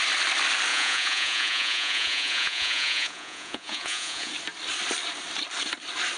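Ground onion paste frying in hot cooking oil, a loud steady sizzle. About three seconds in it drops abruptly to a quieter crackle with scattered pops.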